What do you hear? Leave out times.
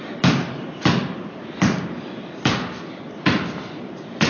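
A basketball being dribbled on a wooden plank floor.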